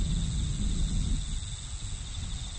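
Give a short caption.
Forest ambience: steady, high-pitched trilling of insects, with a low rumble of wind on the microphone that rises and falls.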